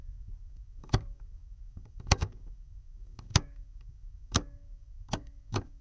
Sound effects > Vehicles
Ford 115 T350 - AC knob rotating
Tascam, A2WS, SM57, T350, FR-AV2, Vehicle, Single-mic-mono, Ford, Van, August, 2003, France, 2025, Mono, 2003-model, Old, Ford-Transit, 115